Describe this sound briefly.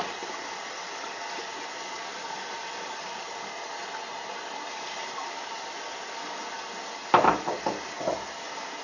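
Bathroom sink tap running steadily.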